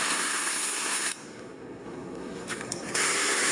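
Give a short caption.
Gasless flux-cored MIG welding with 0.9 mm wire on a steel pipe, the arc crackling steadily.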